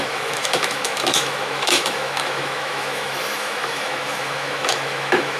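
Irregular sharp clicks and taps of a hand driver turning in and seating against the carburetor mounting screws of a chainsaw. A cluster of clicks in the first two and a half seconds, a quiet stretch, then a few more near the end, over a faint steady hum.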